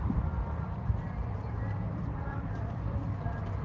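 Footsteps of a large group walking on pavement, shoes clicking and shuffling irregularly, under a steady murmur of many voices.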